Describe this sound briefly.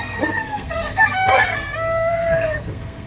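Several gamecocks crowing and clucking, their calls overlapping.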